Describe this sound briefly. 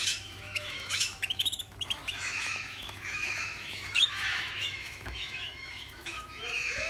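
Several budgerigars chattering and warbling on and off in bursts of scratchy chirps, with a few sharp clicks mixed in.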